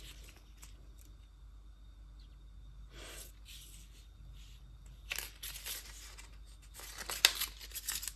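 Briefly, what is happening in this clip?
Clear PET tape crinkling and rustling as it is unrolled and handled, with scattered sharp snips of small scissors cutting pieces from it.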